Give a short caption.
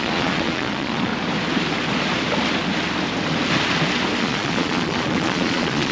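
Steady rush of a sailboat under way on calm water: water running along the hull mixed with wind noise on the microphone.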